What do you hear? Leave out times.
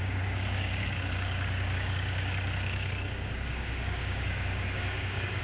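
Kenworth T660 semi truck's diesel engine idling steadily just after starting, left running so the fresh coolant circulates and air is purged from the cooling system.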